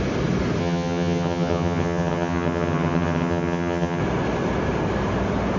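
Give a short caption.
Flour packing machine and the surrounding flour mill machinery running: a loud, steady mechanical din with a thin, steady high whine over it.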